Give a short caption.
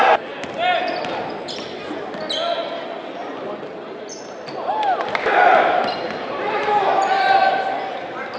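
Live game sound of high school basketball in a gym: the ball bouncing on the hardwood floor amid indistinct shouts and chatter from players and spectators, echoing in the hall. Louder swells of voices come and go with the play.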